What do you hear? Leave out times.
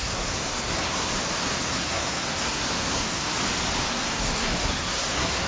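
Waterfall plunging into a deep pool, a steady, even rushing of water.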